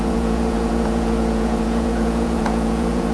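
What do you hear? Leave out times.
Steady low hum with a hiss of background noise: room tone picked up by the microphone during a pause in speech.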